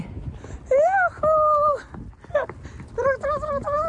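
Two drawn-out, high-pitched vocal cries, each about a second long. The first rises and then holds, and the second starts past the middle and carries on to the end.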